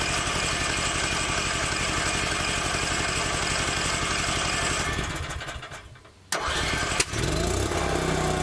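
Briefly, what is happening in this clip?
A few scattered knocks.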